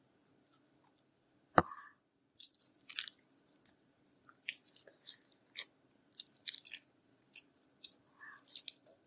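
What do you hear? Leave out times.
Clear slime being squished and pressed by hand, giving a run of short, sticky wet crackles and clicks.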